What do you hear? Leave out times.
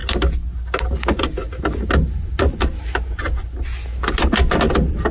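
Handling noise from someone moving about inside a truck's cab with a handheld camera: rustling, light clicks and knocks.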